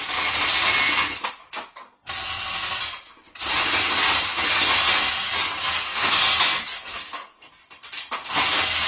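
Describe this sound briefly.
Hand-pulled chain hoist lifting an engine out of the engine bay.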